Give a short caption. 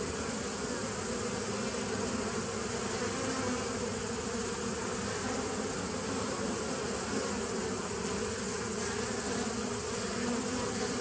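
Honey bees flying in and out at the entrance of a nuc hive: a steady, slightly wavering hum of many wings.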